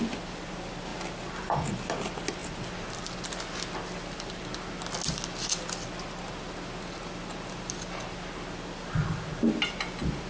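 Kitchen knife cutting soft cinnamon rolls in a metal baking pan, with a few scattered light taps and scrapes of the blade against the pan. Near the end a cut roll is set on a ceramic plate with a couple of soft knocks, over a faint steady low hum.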